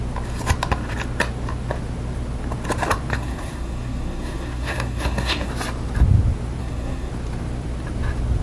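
Scattered small clicks and scrapes from handling a cardboard circuit board and bending a capacitor's wire leads through it, with a soft low bump about six seconds in.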